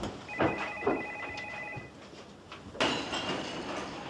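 A telephone bell rings in one trilled burst of about a second and a half, with two sharp knocks near its start. About three seconds in, a sudden rattling clatter with a metallic ring comes from a room service trolley laden with crockery being moved.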